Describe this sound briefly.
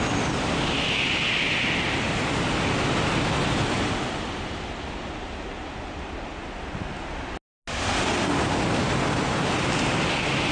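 Shinkansen bullet trains passing through a station at speed without stopping.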